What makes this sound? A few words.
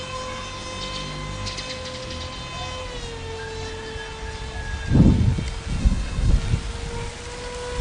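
RC airplane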